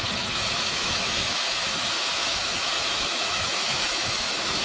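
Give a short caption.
Small 0-4-0T tank steam locomotive blowing off steam: a loud, steady hiss that holds at one level throughout.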